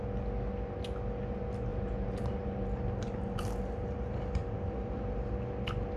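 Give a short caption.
A person biting into and chewing a fried anchovy omelette (tortang dilis), with scattered small wet mouth clicks. A steady electrical hum runs underneath throughout.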